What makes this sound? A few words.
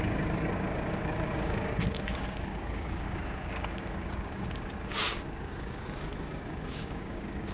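diesel engine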